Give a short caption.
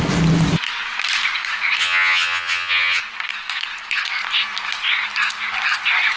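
Abyssinian cat eating a treat up close: wet, irregular lip-smacking and chewing clicks and crackles.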